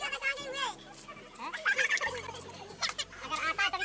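Several children's high-pitched voices chattering and calling out excitedly, without clear words.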